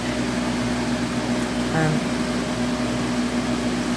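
A steady low machine hum with one unchanging pitch, like a running appliance or fan. About halfway through a woman says a short "um".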